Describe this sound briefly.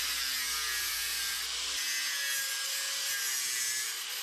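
Angle grinder cutting through steel frame tubing. The motor's pitch sags and rises as the disc bites.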